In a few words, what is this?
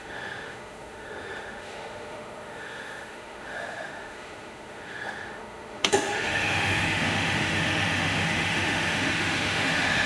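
lathe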